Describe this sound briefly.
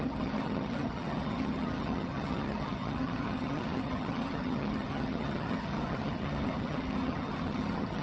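A JR West 223 series electric multiple unit running steadily at speed, heard from inside behind the driver's cab: a continuous rumble of wheels on rails with a faint high tone over it.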